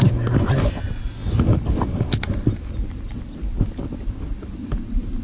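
Irregular clicks and knocks of fishing tackle and a baitcasting reel being handled aboard a kayak, over a low rumble. One sharper click comes a little under two and a half seconds in.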